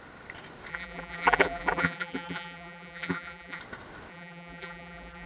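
Handling knocks as a sheepshead is worked out of a landing net and laid on the boat deck: a quick cluster of taps and knocks about one and a half seconds in, then a couple of single taps.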